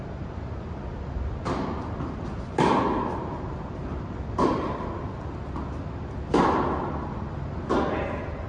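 Tennis rally: five sharp impacts of the ball off racket strings and court, the second and fourth the loudest, each ringing on in the echo of an indoor court hall.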